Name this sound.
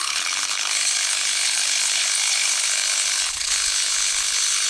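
impact driver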